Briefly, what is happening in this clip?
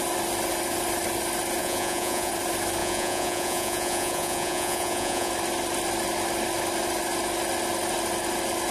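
Air compressor running steadily with an even hum and hiss, supplying air to a paint spray gun.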